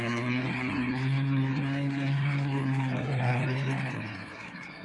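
Old bonneted truck's diesel engine labouring at steady high revs under heavy load while the truck pushes through deep mud and floodwater. The engine eases off about four seconds in.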